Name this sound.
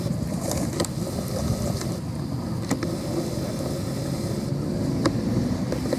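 traffic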